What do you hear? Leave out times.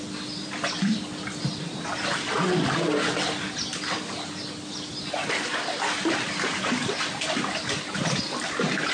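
Water sloshing and splashing irregularly in a plastic paddling pool as two dogs scramble and wrestle in it.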